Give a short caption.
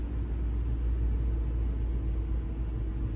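Engine idling in the cabin of a 2016 Jeep Grand Cherokee, with a steady hum from the air-suspension compressor as the vehicle raises on its air springs.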